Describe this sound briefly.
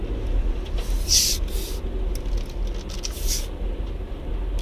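Low steady rumble of a car driving slowly.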